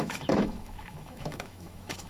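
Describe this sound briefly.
Scattered thunks, knocks and clicks of a pickup truck door and camper gear being handled.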